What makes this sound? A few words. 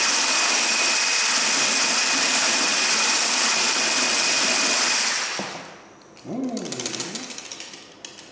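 kitchen appliance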